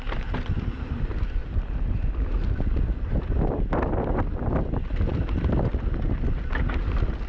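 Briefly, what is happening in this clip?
Wind buffeting an action camera's microphone during a fast mountain-bike ride, with tyres rolling on the trail and repeated irregular knocks and rattles from the bike over bumps.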